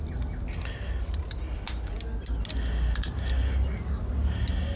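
Metal hand tools clinking: a ratchet, extension and spark plug socket being handled and fitted together, giving a few sharp separate clicks over a low steady rumble.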